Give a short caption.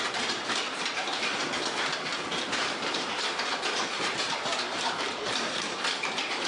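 Whip amusement ride in motion: its cars rattling and clattering steadily as they run around the track.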